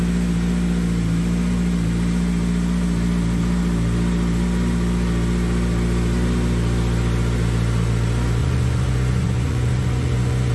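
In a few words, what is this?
motorcycle engine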